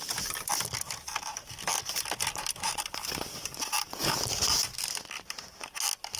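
Hands working plastic dashboard parts and a wiring connector on the car clock unit: scattered small plastic clicks and crackly rustling as the connector's plastic catch is worked.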